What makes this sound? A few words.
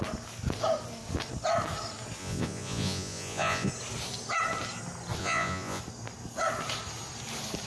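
dog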